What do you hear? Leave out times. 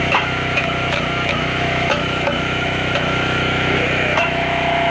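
An engine-driven machine runs steadily while a plastic toy car is crushed against a steel plate by a wooden block, with a few sharp cracks and snaps spread through.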